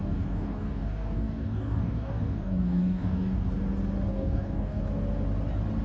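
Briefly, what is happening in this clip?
Scania K230UB single-deck bus's diesel engine running under way, its pitch shifting up and down several times as the bus changes speed.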